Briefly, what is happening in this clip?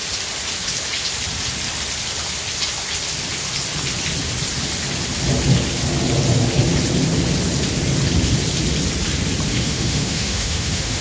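Steady rain hissing through a thunderstorm.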